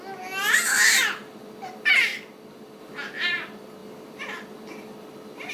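Baby squealing and cooing in a string of short high-pitched sounds. The longest and loudest comes about half a second in, with shorter ones following every second or so.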